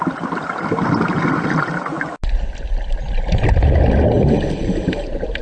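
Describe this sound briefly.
Underwater sound of a scuba diver breathing.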